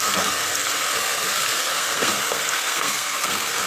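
Finely chopped onions frying with a steady sizzle in hot mustard oil in a kadhai, stirred with a wooden spatula, with a few soft ticks.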